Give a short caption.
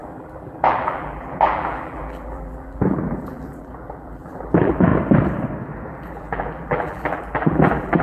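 Distant explosive bangs echoing over a neighbourhood.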